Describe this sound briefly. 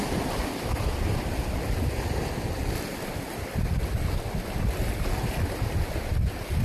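Wind gusting on the microphone over the wash of sea waves.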